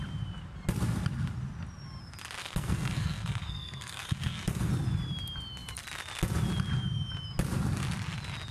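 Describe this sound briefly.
A fireworks display: rapid launches and bursts.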